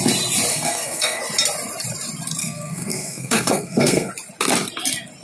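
Metal parts of a washing machine spin motor being handled: light clinking, then four or so sharp metal knocks a little past halfway.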